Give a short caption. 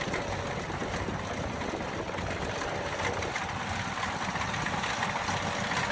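Kubota DC70 combine harvester's diesel engine and machinery running steadily as it cuts lodged rice.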